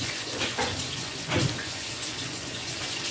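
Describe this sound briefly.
Chicken pieces frying in oil in a frying pan: a steady, quiet sizzle with a few small crackles.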